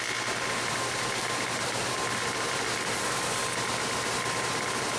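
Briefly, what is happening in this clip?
Hwacheon HL-460 engine lathe running at 395 RPM, its geared headstock turning the spindle and chuck: a steady mechanical hum with a thin, constant whine.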